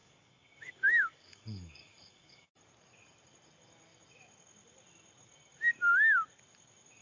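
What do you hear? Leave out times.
A man whistling.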